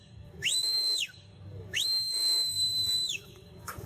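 Whistled herding commands to a working border collie. Two clear, high whistle blasts, a short one and then a longer one, each swooping up to a steady note and dropping off at the end, with the tail of a previous blast right at the start.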